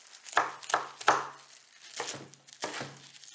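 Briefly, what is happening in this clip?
Chef's knife chopping fresh spinach leaves on a wooden cutting board: irregular sharp chops, each with a low knock from the board.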